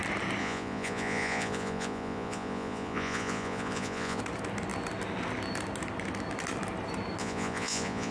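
Small plastic clicks and taps of a GAN Monster Go magnetic 3x3 speed cube being turned and pried at by hand, with one sharper click about eight seconds in. A short hummed voice sound comes near the end.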